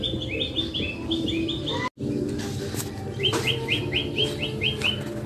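Small wild songbird calling in quick series of short, high, repeated chirps, about five a second, in two bouts with a pause in between. A steady low hum runs underneath, and the sound drops out for a split second about halfway through.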